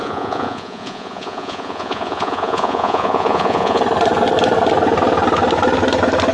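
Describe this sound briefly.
Model Class 205 'Thumper' DEMU's DCC sound decoder playing the diesel engine sound through its small on-board speaker, a steady engine note.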